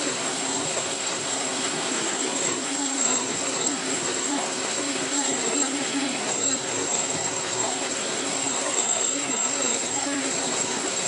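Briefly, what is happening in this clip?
Hexacopter's six electric rotors running steadily while hovering: an even buzz of several blended pitches with a high, thin whine above it.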